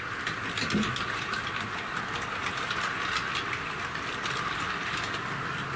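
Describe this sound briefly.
HO-scale model freight train of tank wagons behind a model electric locomotive, rolling along the track with a steady whirr and many small clicks of wheels over rail joints.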